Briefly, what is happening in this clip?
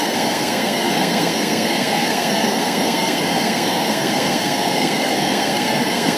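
Fast river water rushing over and between boulders in white-water riffles: a steady, unbroken rush.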